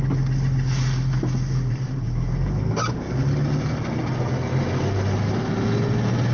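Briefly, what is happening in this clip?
Jeep Wrangler's engine running while driving, its pitch slowly falling and rising with speed, over a steady hiss of tyres on the wet road. The sound breaks off abruptly a few times.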